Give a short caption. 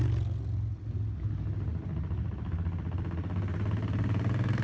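A procession of motorcycles, cruisers among them, riding past one after another at low speed, their engines rumbling steadily and rising and falling as each bike passes.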